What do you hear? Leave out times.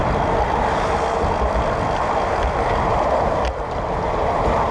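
Wind rushing over the microphone of a handlebar-mounted camera on a moving bicycle, over a steady rumble from the tyres rolling on pavement and cars passing on the road alongside.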